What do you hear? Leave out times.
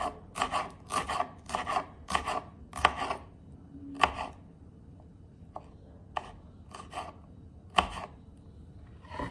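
Kitchen knife chopping a serrano chile on a wooden cutting board.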